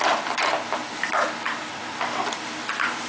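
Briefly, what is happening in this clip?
Wicker basket crackling, creaking and knocking as a toddler grabs, pushes and lifts it: an irregular run of short crackles and knocks, some in quick clusters.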